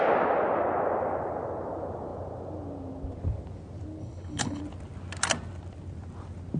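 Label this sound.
rifle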